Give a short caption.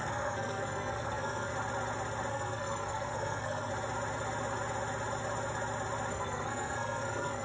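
Indesit front-loading washing machine running with a steady, unchanging hum and whir.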